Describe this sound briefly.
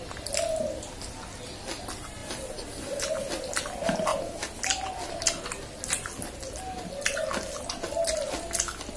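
Close-up chewing and wet mouth sounds of someone eating rice and curry by hand, with many soft clicks and smacks.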